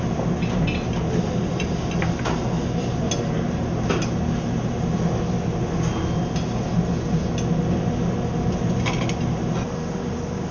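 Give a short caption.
Occasional light clinks and taps of metal plating tweezers and utensils against a china plate and steel kitchen ware.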